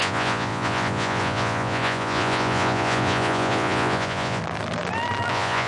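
Rain falling steadily, a dense crackle of drops on wet ground and puddles, with a low steady hum underneath.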